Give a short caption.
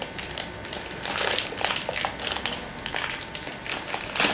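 Clear plastic shrink-wrap around a stack of Play-Doh cans crinkling and crackling as it is handled and opened, in irregular crackles.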